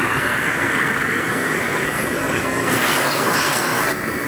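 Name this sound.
gas torch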